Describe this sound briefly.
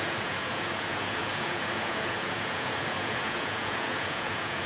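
Steady, even hiss of air from a ventilation fan, unchanging throughout, with no knocks or clicks standing out.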